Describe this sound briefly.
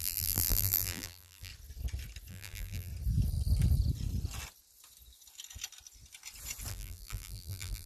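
Wind buffeting the microphone in gusts, with rustling of the grass and reeds.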